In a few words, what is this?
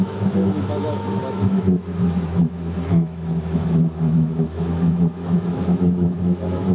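SUV engine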